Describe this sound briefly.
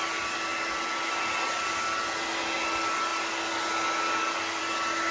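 Hair dryer running steadily.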